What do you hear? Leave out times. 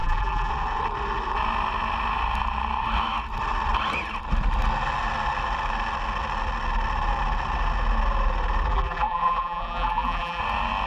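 ARRMA Typhon 6S RC buggy driving on pavement, heard from a camera on the car: its brushless electric motor and drivetrain whine, rising and falling in pitch with the throttle a few times, over tyre and wind rumble.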